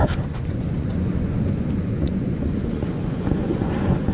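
Wind rumbling on the microphone over the sea's surf, a steady low noise, with a couple of faint clicks near the start and near the end.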